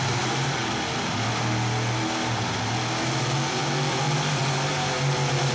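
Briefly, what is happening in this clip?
Monster truck engines running loud and revving hard during a drag-strip burnout, the Bigfoot truck's tyres spinning in smoke before the race.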